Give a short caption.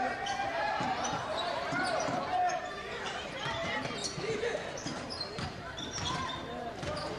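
Basketball dribbled on a hardwood gym floor, with spectators' voices throughout.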